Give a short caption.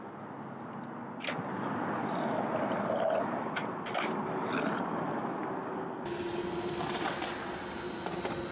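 Skateboard wheels rolling on concrete, with sharp clacks of the board popping and landing several times across a few cut-together clips.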